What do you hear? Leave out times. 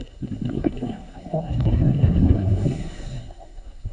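Diver breathing through a scuba regulator underwater.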